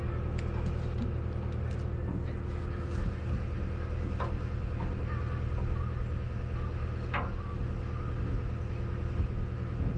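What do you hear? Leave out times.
A party fishing boat's engine running steadily with a constant low drone, with scattered knocks and clicks over it.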